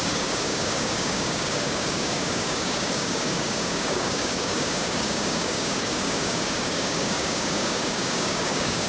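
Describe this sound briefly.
Steady rushing of white water pouring over a river weir and churning in the stopper below, heard close up from the water.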